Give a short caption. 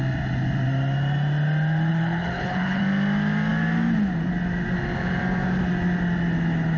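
Motorcycle engine heard from on board, its pitch rising and falling with the throttle through the bends.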